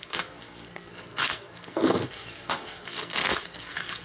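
Plastic packaging bag crinkling and tearing as it is cut and pulled open by hand, in several short bursts, the loudest near the end.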